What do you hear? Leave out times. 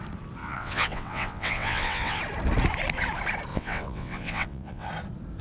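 A hand handling the body-worn camera.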